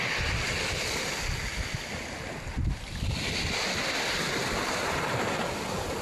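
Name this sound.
sea waves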